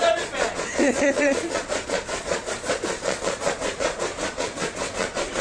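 Electric chaff cutter (fodder-chopping machine) running, its flywheel blades chopping green fodder stalks in a fast, even rhythm of about six cuts a second.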